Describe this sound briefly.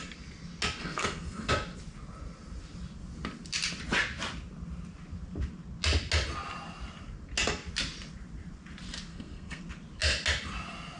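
Hand ratchet socket wrench working the bolts of a TH350 transmission's front pump.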